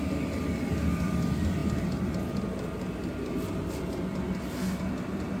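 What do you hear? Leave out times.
Vevor diesel air heater running just after start-up, its blower fan on high with a steady hum, and a few sharp clicks from the fuel dosing pump.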